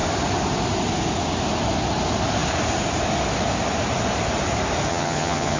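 Large waterfall rushing: a loud, steady noise of falling water crashing into a rocky gorge.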